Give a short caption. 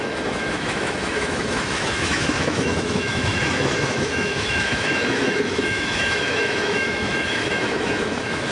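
Freight cars, mostly tank cars, rolling past at track speed, with steel-wheel rolling noise and a steady high-pitched ringing.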